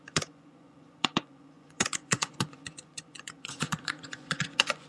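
Computer keyboard typing: a few separate key clicks, then about two seconds in a quick, uneven run of keystrokes as a password is typed in.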